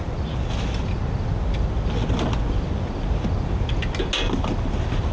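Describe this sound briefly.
Cardboard boxes being opened and brown packing paper pulled out and crumpled: irregular rustling and crinkling.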